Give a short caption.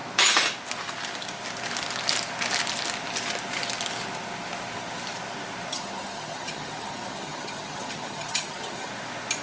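Small steel parts clinking and knocking as coil springs and end caps are fitted by hand into a flywheel's torsion isolator.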